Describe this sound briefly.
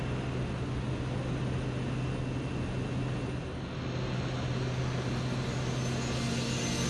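Steady drone of a small high-wing plane's engine, heard from inside the cabin, with a constant low hum.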